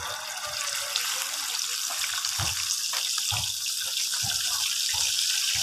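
Catfish frying in hot oil in a pan: a steady crackling sizzle that grows louder over the few seconds after the fish goes in.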